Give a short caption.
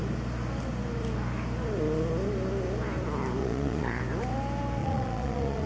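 Electrical transformer giving off a loud, steady hum.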